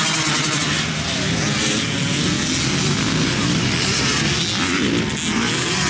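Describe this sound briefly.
Motor vehicle engine running hard, its pitch rising and falling over and over as it revs up and down through the gears.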